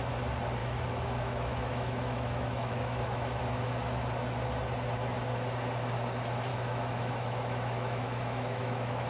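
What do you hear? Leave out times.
Steady mechanical hum of a running fan or motor, an even noise with a low drone.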